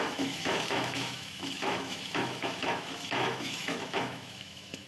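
Wooden spatula stirring and scraping cooked black chickpeas around a pan in quick repeated strokes, two to three a second. The strokes thin out and fade near the end.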